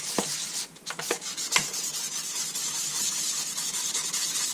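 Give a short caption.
Fine 1200-grit wet sandpaper rubbing back and forth over the face of a weathered solar-lamp panel, sanding away its clouded surface in stretches broken by short pauses.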